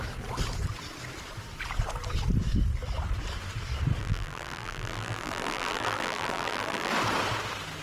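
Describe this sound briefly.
Wind rumbling on the microphone over a wash of shallow seawater.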